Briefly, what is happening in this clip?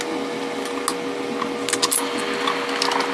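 Scattered clicks and knocks as a BlitzWolf BW-CMM2 espresso machine is handled and its portafilter is fitted.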